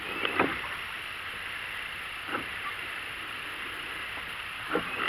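A few soft, short knocks and bumps on the plastic hull of a paddleboat, about half a second in, near the middle and twice near the end, over a faint steady hiss.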